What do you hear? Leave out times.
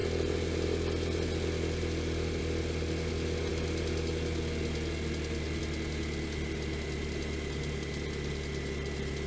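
Vespa GTS scooter's single-cylinder four-stroke engine running at a steady cruising speed, heard through the rider's helmet intercom microphone.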